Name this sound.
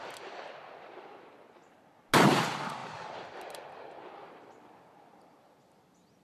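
revolver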